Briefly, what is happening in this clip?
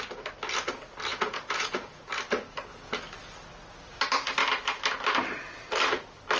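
Honda GCV160 recoil starter being worked by hand during reassembly.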